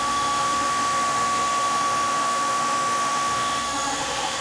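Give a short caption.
Hand-held hair dryer running with a steady rush of air and a steady whine.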